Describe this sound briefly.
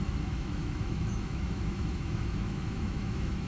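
Steady cabin noise of a Boeing 777-300 taxiing, its jet engines running at low taxi power with a constant rumble and hiss.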